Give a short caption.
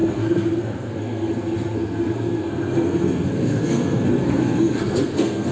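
Passenger train running along the line, heard from on board: continuous wheel-on-rail noise with occasional clicks over the rail joints.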